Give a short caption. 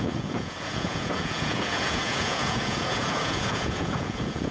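Heritage passenger train running and slowing along a station platform: a continuous rumble and clatter of the wheels on the rails, mixed with wind noise from outside the open carriage window.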